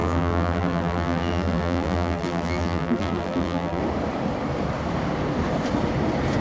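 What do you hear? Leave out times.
First Great Western HST (InterCity 125) running slowly alongside the platform.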